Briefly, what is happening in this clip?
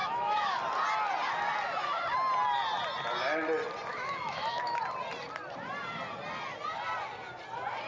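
Many voices shouting and yelling at once, overlapping throughout: a football crowd and sideline players calling out while a play is run.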